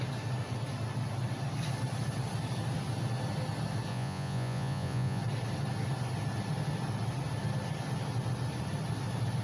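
Steady low mechanical hum with a faint hiss above it, unchanging throughout.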